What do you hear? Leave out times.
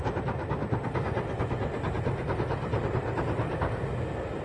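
LMS Stanier Black 5 4-6-0 No. 5407 working hard with a passenger train, its exhaust beating fast and steadily.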